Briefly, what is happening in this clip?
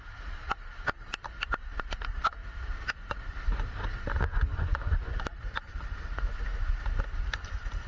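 Rain and wind noise on a handheld camera's microphone: a steady low rumble with many scattered sharp clicks.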